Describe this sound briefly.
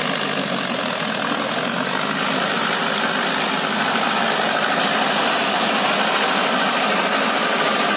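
Mahindra 575 DI tractor's four-cylinder diesel engine running steadily under load as it drags a rear implement through waterlogged paddy mud.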